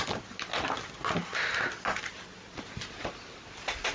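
Paper handling: pages of a paper cut-out book being turned and shifted, with light clicks and taps, a short rustle a little over a second in and a quick run of clicks near the end.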